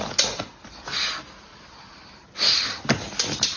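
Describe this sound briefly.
A pug snorting and snuffling in short, irregular breathy bursts.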